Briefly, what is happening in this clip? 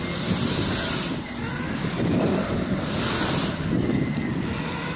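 Wind buffeting the microphone over the rumble of an electric all-terrain skateboard's wheels rolling on asphalt, swelling in gusts.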